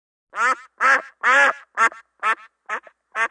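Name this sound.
duck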